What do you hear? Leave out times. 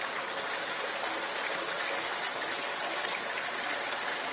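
Steady rush of running water, an even noise that does not change.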